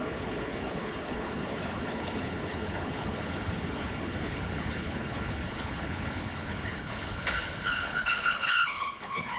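Hr1 steam locomotive and its train moving through a station with a steady rumble. Over the last two seconds or so the wheels give a string of short, high-pitched metallic squeals.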